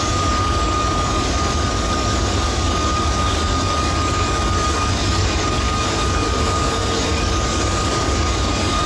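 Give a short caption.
Airbus A330-300 jet engines running at taxi power.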